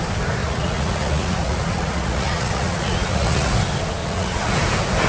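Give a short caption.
Hurricane wind blowing through a building whose doors have blown out and windows are broken.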